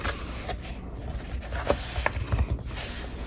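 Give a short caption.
Coloring book pages being turned and pressed flat by hand: soft paper rustling with a few light ticks.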